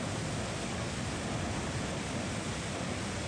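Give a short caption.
Loud, steady rush of a rain-swollen waterfall and the white-water stream below it, water pouring and churning over rocks.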